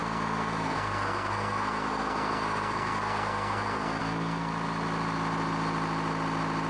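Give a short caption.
Detroit diesel engine powering a circle sawmill, running steadily at speed.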